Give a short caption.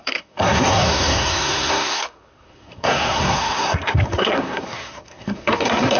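A few scattered knocks and clicks of handling.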